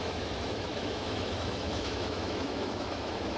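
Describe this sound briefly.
Running noise heard from inside a moving passenger train coach: a steady rumble with wheel clatter on the rails.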